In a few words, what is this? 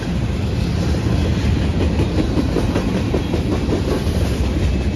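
freight train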